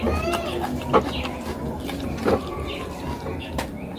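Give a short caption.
Wet, sticky clicks and squelches of a bare hand picking through rice and fish in thick sauce, with a few sharper clicks.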